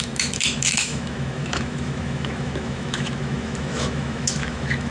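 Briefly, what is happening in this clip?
Crab leg shells cracking and snapping as they are broken apart by hand and bitten.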